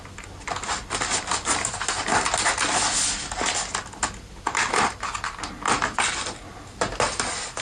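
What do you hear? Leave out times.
Hands handling a paperboard box and a clear hard-plastic phone case: scattered taps, clicks and rustles of cardboard and plastic.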